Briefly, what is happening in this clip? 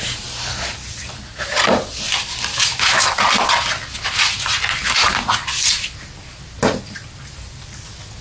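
Handmade paper booklet being handled: stiff pages rustling and flipping.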